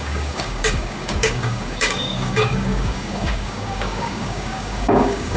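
Kitchen utensil knocking against a frying pot: light clicks about every half second, then two louder scraping clatters near the end.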